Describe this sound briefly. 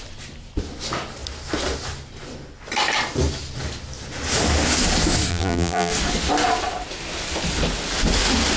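Cardboard shipping carton being lifted up off a washing machine: a few sharp knocks early on.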